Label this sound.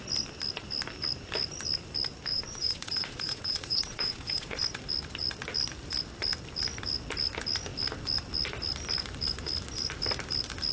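insect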